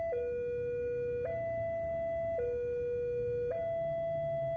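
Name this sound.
level crossing alarm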